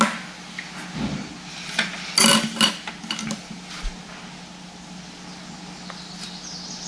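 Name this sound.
pliers and wires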